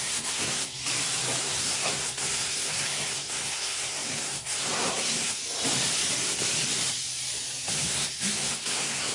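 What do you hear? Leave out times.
Compressed-air gravity-feed spray gun hissing as primer is sprayed, the air stopping briefly between passes.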